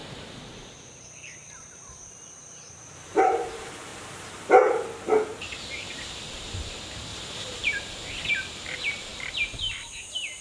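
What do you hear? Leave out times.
A few splashes and drips of liquid in a bowl.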